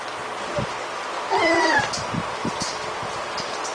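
A 3½-week-old puppy gives one short, high whine, about half a second long, about one and a half seconds in. Faint small knocks from the litter moving around are also heard.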